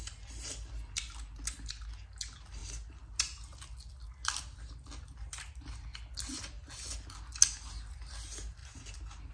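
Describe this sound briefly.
Chewing and crunching of Korean fried chicken, a steady run of irregular crisp crunches and wet mouth sounds.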